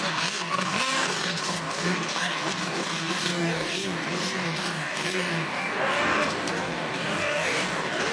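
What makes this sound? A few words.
snowmobile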